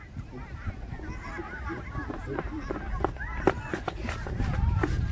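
A group of children calling out and shouting over one another, with a few sharp taps in the second half.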